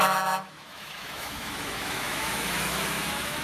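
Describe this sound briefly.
Mercedes-Benz Actros lorry's diesel engine running as it pulls away.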